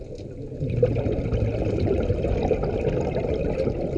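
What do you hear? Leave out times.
Scuba diver breathing through a regulator underwater: a short hiss on each inhale.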